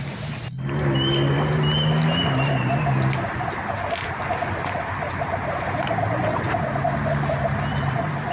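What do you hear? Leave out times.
Insects chirping as a steady background.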